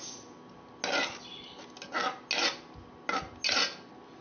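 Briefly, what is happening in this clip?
Metal ladle scraping and clinking against the inside of an aluminium pressure cooker while stirring curd into a masala, in about eight short, irregularly spaced strokes.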